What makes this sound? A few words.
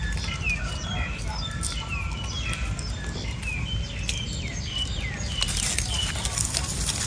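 birds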